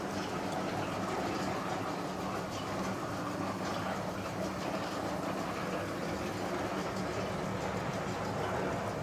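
Coconut oil mill machinery crushing dried copra, running steadily with a constant mechanical hum and rattle from its motor and belt drive.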